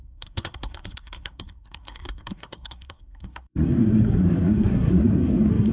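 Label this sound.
keyboard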